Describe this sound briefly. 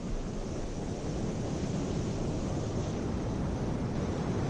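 Ocean surf washing onto a sandy beach, a steady loud rush, with wind buffeting the microphone.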